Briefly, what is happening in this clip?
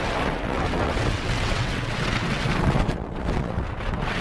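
Strong summit wind blowing straight across the microphone.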